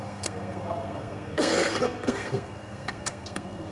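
A single loud cough about one and a half seconds in, followed by a few light metallic clicks as the carburettor is set onto its intake manifold studs.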